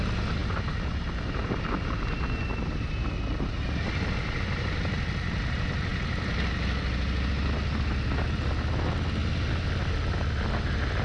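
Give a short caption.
Bagger motorcycle's engine running steadily as it cruises at low speed.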